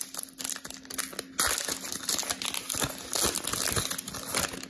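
Foil wrapper of a Panini Prizm football card pack being torn open and crumpled by hand: irregular crinkling, with two louder rips about a second and a half and three and a half seconds in.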